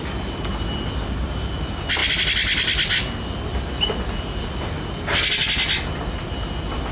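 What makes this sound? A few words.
tit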